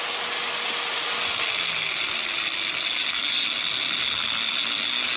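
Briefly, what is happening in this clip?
Angle grinder with a cut-off wheel cutting through a steel lug nut that spins with its stud.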